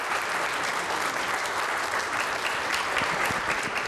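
Audience applauding, a steady crackle of many hands clapping.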